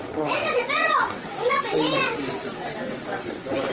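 People talking at once, with high-pitched voices, likely children's, calling out from about half a second to two and a half seconds in over a murmur of adult chatter.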